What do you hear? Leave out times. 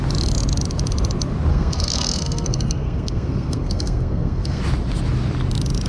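Wind rumbling on the microphone, with several short spells of rapid fine clicking from a baitcasting reel as line is wound in on a hooked fish.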